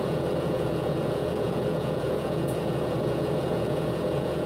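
Steady low hum of a running fan, unchanging throughout.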